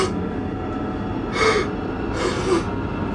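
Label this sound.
gasping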